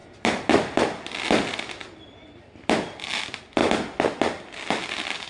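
Aerial fireworks bursting overhead: a rapid series of sharp bangs, each with a short crackling tail. The bangs come in two volleys, a short one of four, then a brief lull and a longer, denser run.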